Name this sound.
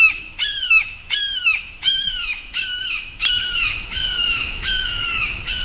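bird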